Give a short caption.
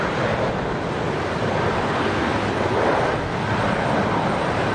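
Jet airliner's turbofan engines running.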